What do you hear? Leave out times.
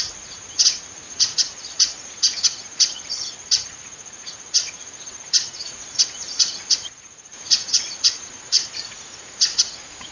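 Female chestnut-capped blackbird calling insistently.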